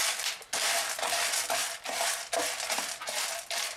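Unshelled sunflower seeds rattling and scraping across a baking tray as a wooden spatula stirs them while they roast, with a dense run of small clicks throughout.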